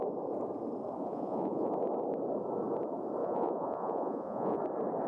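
Steady, muffled rushing noise of an A-10 Thunderbolt II's twin General Electric TF34 turbofan engines as the jet flies past, with faint scattered clicks.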